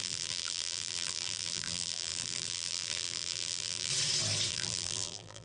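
Kitchen tap running in a steady stream into a sink while a plate is rinsed under it; the water is shut off about four and a half seconds in.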